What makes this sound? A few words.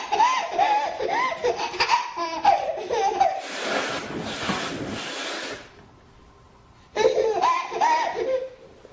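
nose blowing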